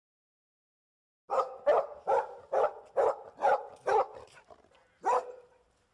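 A dog barking: after a second and a half of silence comes a quick run of about seven sharp barks, two or three a second, then one more bark about a second later.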